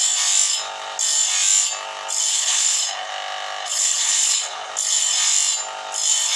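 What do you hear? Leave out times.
Motor-driven grinding wheel grinding the steel teeth of a sawmill bandsaw blade as the blade is hand-fed past it one tooth at a time.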